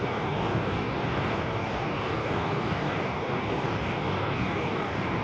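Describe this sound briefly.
Waterfall in heavy flow, water plunging off a rock ledge and churning into a pool below, making a steady, unbroken rush.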